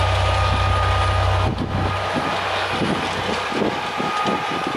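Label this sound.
diesel train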